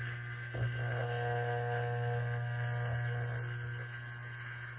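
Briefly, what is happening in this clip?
Steady low electrical hum from a Hydrolevel VXT steam boiler water feeder on the bench while it is feeding.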